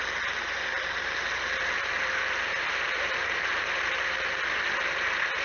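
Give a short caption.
Steady hiss of an unattended voice recorder's amplified recording, an even noise with no distinct events apart from one brief tick late on.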